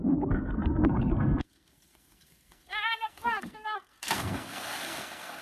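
Wind rushing over a bike-mounted camera as the mountain bike rolls downhill, cut off suddenly. Then a few short yells, and a loud splash lasting nearly two seconds as the rider and bike land in the dam.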